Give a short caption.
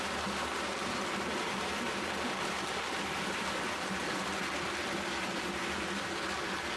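OO gauge model trains running on the track.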